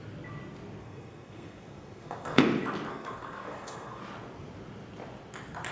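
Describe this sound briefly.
Table tennis ball ticking as it bounces.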